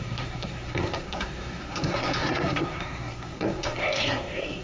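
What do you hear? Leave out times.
Scattered sharp clicks and knocks of cockpit switches and levers being worked, over a low steady hum.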